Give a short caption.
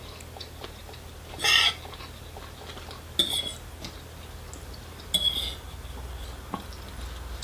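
Cutlery clinking and scraping against dishes during a meal, in short separate strokes with quiet gaps between.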